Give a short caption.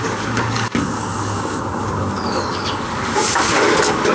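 Jeep hood being handled and lifted off.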